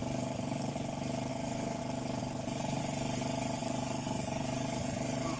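An engine aboard a fishing boat running steadily at a constant speed, a continuous drone with a few faint knocks over it.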